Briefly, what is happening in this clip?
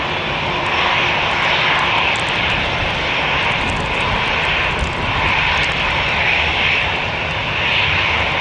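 Jet airliner engines running on an airport apron: a steady rumble and hiss.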